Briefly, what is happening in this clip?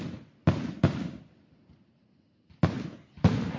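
Fireworks display: shells bursting in quick, irregular succession, loud sharp bangs each trailing off in an echo.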